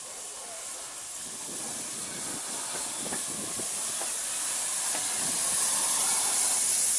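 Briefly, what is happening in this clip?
Pannier tank steam locomotive giving off a steady hiss of steam.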